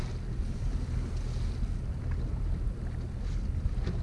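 Boat's outboard motor running at a steady low rumble, with wind buffeting the microphone.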